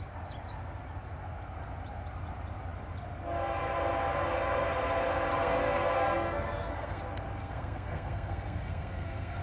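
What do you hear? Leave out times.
CSX diesel locomotive's air horn blowing the grade-crossing signal.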